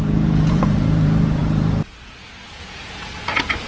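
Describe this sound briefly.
Hand file rasping on a plastic casing hook of a Keurig K-Classic B40 coffee maker, in three short runs of quick strokes, taking material off the hook so the casing comes apart more easily.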